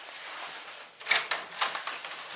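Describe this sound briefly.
Irregular clicks and knocks with rustling from someone moving about and handling things up close, among them a wall light switch being flicked.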